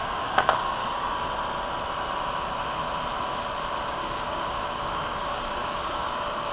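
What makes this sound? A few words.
car engine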